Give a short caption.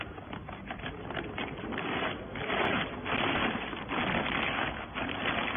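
A clear plastic bag crinkling and rustling as it is handled and pulled over a compressed bale of rags.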